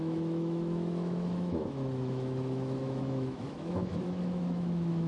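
Volkswagen Polo GT TSI's turbocharged petrol engine heard from inside the cabin while driving, its note rising slowly. The note breaks about one and a half seconds in and comes back lower, then breaks again around three and a half seconds in and comes back higher.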